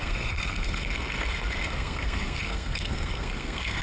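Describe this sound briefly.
Water splashing and lapping against the hull of a kayak as it is paddled through choppy water, over a steady low rumble.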